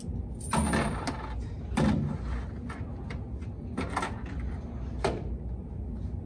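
Four sharp knocks and clatters over a steady low room hum, the two loudest about a half and one and a half seconds in: handling and movement noise from people shifting on folding chairs.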